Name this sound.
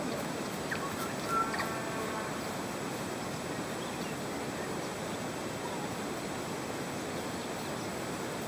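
birds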